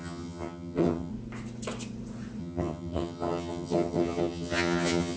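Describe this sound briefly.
A spoon clinking and scraping against a mixing bowl and a metal muffin tin as batter is spooned into the cups.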